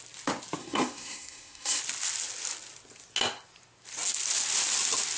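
Plastic bubble wrap being handled and crinkled on a table, with a few sharp knocks; the loudest, sharpest one comes about three seconds in.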